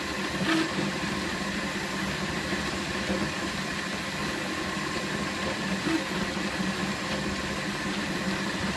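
Flashforge Dreamer dual-extruder 3D printer running while it prints infill: a steady mechanical hum from its motors and fans.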